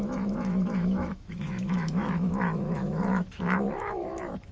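Domestic cat growling while it bites at a raw fish, a food-guarding growl in long, wavering stretches with short breaks.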